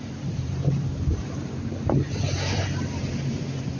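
Wind buffeting the microphone with a steady low rumble, over small sea waves washing against a concrete shore embankment; one wash of surf comes through more clearly a little past halfway.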